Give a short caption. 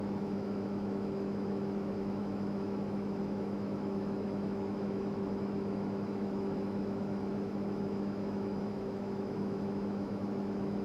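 A steady, unchanging machine hum with a faint high whine over a light hiss.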